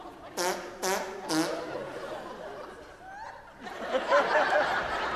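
Three short pitched blasts about half a second apart, then audience laughter from about four seconds in.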